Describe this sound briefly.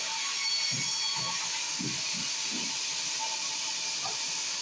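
Large vertical band saw running and cutting through timber planks.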